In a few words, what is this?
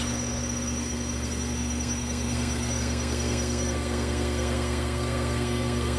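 table saw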